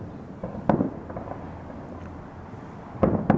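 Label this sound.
fireworks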